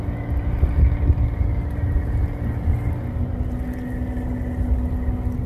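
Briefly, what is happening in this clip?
A boat engine running steadily out on the river.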